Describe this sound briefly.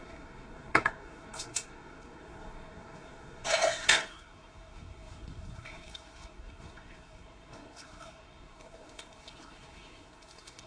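Salt being spooned from a glass jar into soaked chana dal in a pressure cooker.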